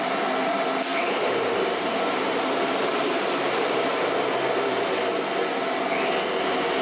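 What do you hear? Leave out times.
Vacuum cleaner motor running steadily: an even rush of air with a constant hum.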